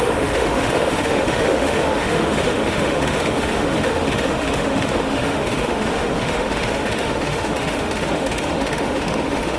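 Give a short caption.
Diesel train running along the line: a loud, steady mechanical noise with wheel clatter on the rails, easing slowly in level over the stretch.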